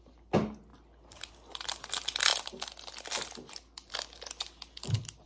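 Foil-lined plastic candy-bar wrapper crinkling and crackling as it is worked open by hand, thickest in the middle, with a couple of dull knocks.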